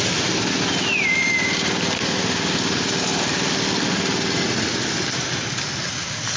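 A vehicle engine idling steadily, fading out about five and a half seconds in. About a second in, a single high call drops in pitch and then holds for a moment. A few light clicks are also heard.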